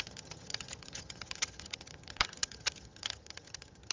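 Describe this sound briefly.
Crackling static.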